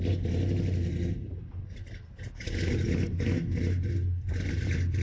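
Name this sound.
pickup truck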